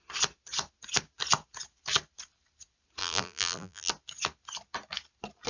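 A deck of tarot cards being shuffled by hand: a quick run of soft card flicks, about three or four a second, with a brief pause about two and a half seconds in.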